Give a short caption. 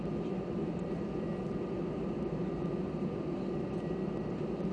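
Cabin noise inside an Airbus A319 taxiing: the engines run at low taxi thrust, giving a steady hum with a thin constant whine and no build-up of power.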